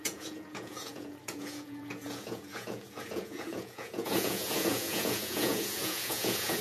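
Spatula scraping and knocking against a non-stick kadai as spice masala is stirred and fried. About four seconds in, a louder, steady sizzle of the paste frying in oil sets in under the stirring.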